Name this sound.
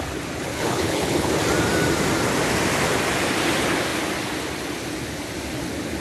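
ocean waves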